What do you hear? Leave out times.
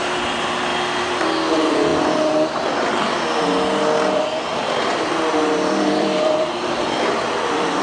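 Hushtone vacuum cleaner running on its low power setting over carpet.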